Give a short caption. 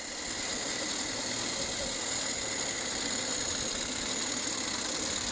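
Ride-on miniature railway train running along the track. First there is a steady hiss.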